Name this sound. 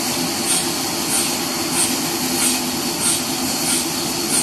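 bandsaw mill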